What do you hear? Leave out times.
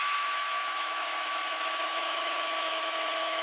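Table saw running with a steady high whine as its blade rips thin strips of wood along the fence.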